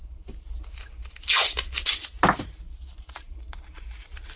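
Adhesive tape being pulled and pressed into place by hand: three short scratchy bursts of noise about one and a half to two and a half seconds in, the last with a light knock, among small handling clicks.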